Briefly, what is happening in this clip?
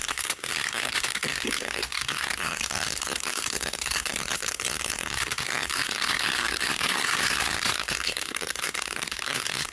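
Ground-fountain fireworks spraying sparks: a loud, continuous hiss shot through with crackling.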